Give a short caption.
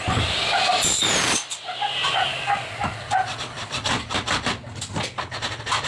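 Aluminium window-frame profiles being handled and fitted together on a wooden workbench: scattered clicks, knocks and scrapes.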